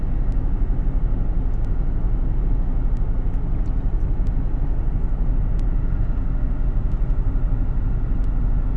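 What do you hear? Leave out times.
Steady low rumble and hiss inside a stationary car, with faint scattered clicks from eating a sandwich.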